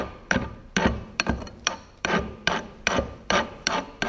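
Hand file dressing the electrode tip of a resistance spot-welding gun, in short quick strokes about two to three a second. The tip has widened with use and is being filed back to a cap-shaped point of about 5 mm.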